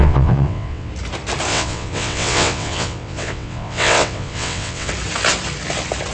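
Plastic courier mailer bag crinkling and rustling in bursts as it is handled and opened, with a dull thump a little under half a second in.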